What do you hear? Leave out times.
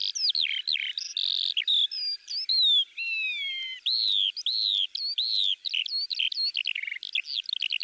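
Birds chirping and singing: a nearly unbroken run of high chirps, sweeping whistles and rapid trills.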